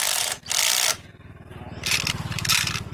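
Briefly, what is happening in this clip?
Several short runs of rapid metallic clicking and rattling, ratchet-like, after a few single clicks, from hand work on a scrap generator's bolts and parts.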